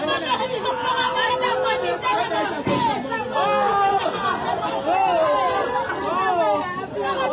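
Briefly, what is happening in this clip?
Several women wailing and crying in grief, overlapping voices in repeated cries that rise and fall in pitch.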